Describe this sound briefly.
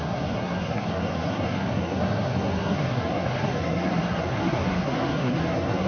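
Tractor diesel engines running steadily under ploughing load. First a Claas Axion 930.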